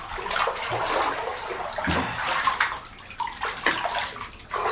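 Bathwater sloshing and splashing in a tub as someone washes, in uneven surges.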